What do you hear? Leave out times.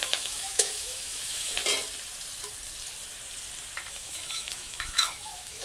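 Chopped onion sizzling in hot oil in a metal kadai, being stirred and fried until it browns.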